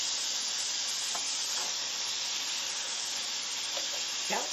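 Lobster tail, beef and tofu sizzling in a frying pan with a steady loud hiss. A slotted turner stirs through it with a few light taps and scrapes.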